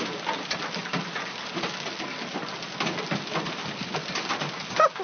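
Hailstones pelting down in a dense, irregular clatter on pavement, parked cars and umbrellas.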